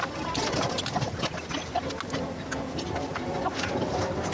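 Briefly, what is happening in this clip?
Hand-stitching leather: small clicks and rustles as needle and thread are pulled through the punched holes and the leather is handled.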